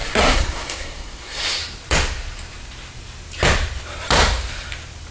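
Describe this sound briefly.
Punches and kicks landing on a hanging heavy punching bag.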